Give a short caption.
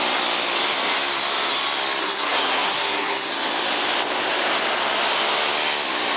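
Several quarter midget race cars' small single-cylinder engines running flat out around a dirt oval, their overlapping whines rising and falling in pitch as the cars pass and turn.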